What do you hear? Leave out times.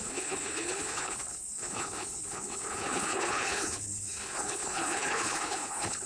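Electric motor and geared drivetrain of an Axial SCX10 III Jeep Gladiator 1/10-scale RC crawler whining as it crawls over rock.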